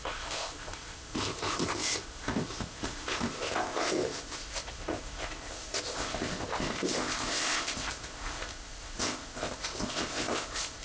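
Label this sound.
handling noise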